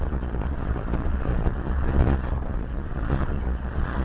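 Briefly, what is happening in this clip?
Wind and road noise from a moving VW Beetle, picked up by a small camera taped to the car's bonnet, so the wind buffets the microphone.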